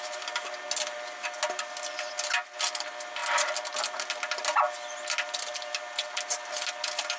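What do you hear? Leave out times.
Metal forks tapping and scraping against aluminium foil trays while eating: a run of irregular clicks.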